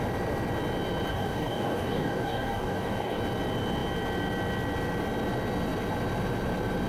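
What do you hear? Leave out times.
Helicopter cabin noise in flight: a loud, steady drone of the engine and rotor with several steady high whining tones over it.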